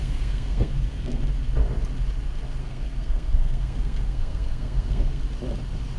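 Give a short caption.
Steady low rumble of a car driving on a wet road, heard inside the cabin through the dashcam's microphone: engine and road noise with a hiss from the tyres on wet pavement.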